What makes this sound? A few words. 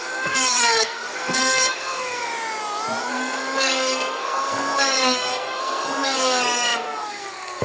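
electric planer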